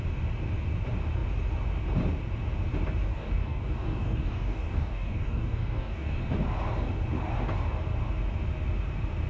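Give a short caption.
Cab noise of an NS VIRM double-deck electric train running on the track.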